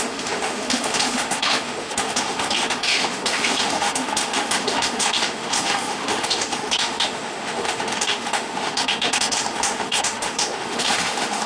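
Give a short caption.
A cat pawing at soapy water in a kitchen sink.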